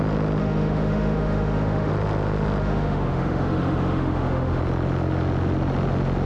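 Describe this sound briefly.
Paramotor engine and propeller running steadily in flight.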